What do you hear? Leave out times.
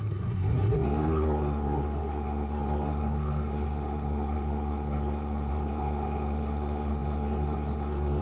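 Mercury FourStroke outboard running on the trailer, held at raised revs.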